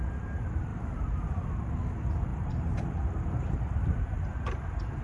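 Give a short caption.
Wind rumbling on the microphone.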